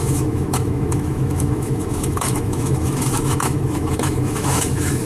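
Light metallic clicks and ticks of a piston ring being spread with the fingers and worked into its groove on a piston, the sharpest click about two seconds in, over a steady low hum.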